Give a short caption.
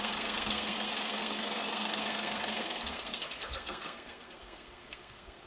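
1950s Philips 35 mm projector mechanism run briefly during film loading. The motor starts suddenly and the mechanism clatters steadily with a hum.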